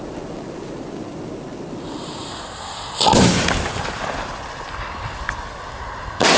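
Two loud bangs from homemade spherical firework shells, about three seconds apart, the first the louder, each trailing off in a rumbling echo. A faint hiss comes just before the first bang.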